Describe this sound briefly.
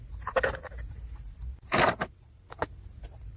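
Makeup items being handled and set into a drawer: about a dozen irregular clicks and clatters of plastic cases and compacts, with short quiet gaps between them.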